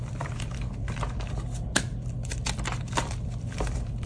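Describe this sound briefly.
Blocks of dyed gym chalk being crushed and crumbled by hand: a dense run of soft crunches and crisp crackles, with sharper snaps now and then. A steady low hum runs underneath.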